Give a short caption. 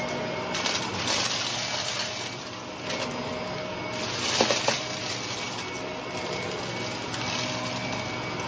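Shark upright vacuum cleaner running on carpet, its motor giving a steady whine.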